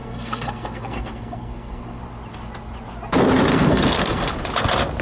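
A spare garage door panel toppling over and crashing down flat, pushed too hard: one sudden loud crash about three seconds in, rattling and dying away over about a second and a half.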